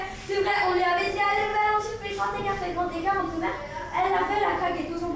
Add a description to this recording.
Projet ado : Dans la cuisine ils préparent le repas de la soirée ado. Dans le cadre de l’appel à projet culturel du Parc naturel régional des Ballons des Vosges “Mon village et l’artiste”